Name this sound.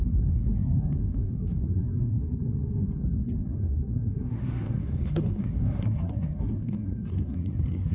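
rumble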